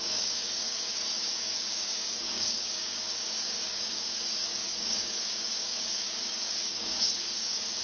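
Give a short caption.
Air spray gun with a cup hanging below it hissing steadily as it atomises paint.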